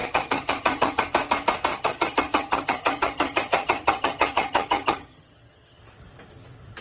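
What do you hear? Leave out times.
Tractor-mounted hydraulic post-driving hammer pounding a steel crash-barrier post into the ground.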